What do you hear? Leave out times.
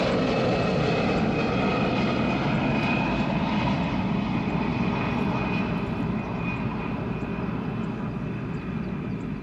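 Jet engines of a Boeing 747-400F freighter on approach.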